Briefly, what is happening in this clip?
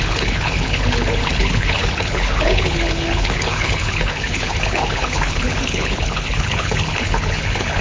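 Water trickling steadily from a small fish-pond spillway into the pond.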